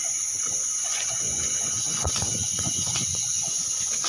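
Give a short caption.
Steady high-pitched drone of insects in tropical forest.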